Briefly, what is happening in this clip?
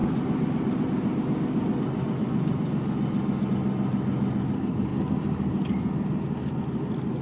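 HGV tractor unit's diesel engine running steadily under way, heard inside the cab, over a bed of road noise. The engine note shifts slightly in pitch a few times.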